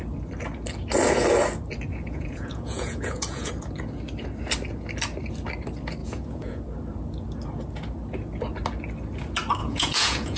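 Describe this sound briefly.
Close-miked eating of Korean braised chicken with glass noodles: slurping, chewing and wet mouth sounds.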